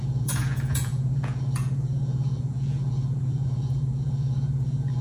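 A steady low hum, like an appliance motor running in the kitchen, with a few light clicks of a fork against a plate between about half a second and two seconds in.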